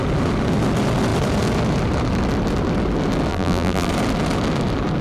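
Long March 2C carrier rocket's first-stage engines during liftoff and ascent: a steady low rumble with crackling.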